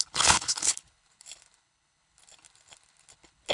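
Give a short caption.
A 2020 Topps Opening Day baseball card pack being torn open by hand.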